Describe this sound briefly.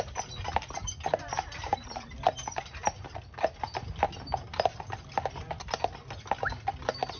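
Hooves of a pair of carriage horses clip-clopping at a walk on a paved path, a steady run of sharp hoof strikes over a low rumble.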